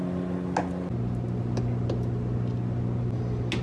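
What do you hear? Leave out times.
Kitchen knife clicking against a plastic cutting board as it slices through hard-boiled eggs.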